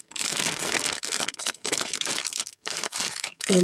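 Thin clear plastic bags crinkling in irregular bursts as wood-mounted rubber stamps are handled inside them.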